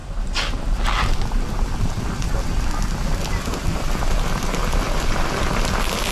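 Food cooking over a wood fire: a steady hissing, sizzling noise with two sharp cracks about half a second in, cutting off suddenly near the end.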